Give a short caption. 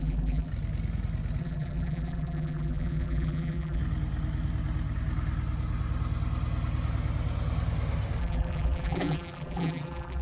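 A 2017 Harley-Davidson Tri Glide trike's Milwaukee-Eight 107 V-twin engine idling with a steady beat.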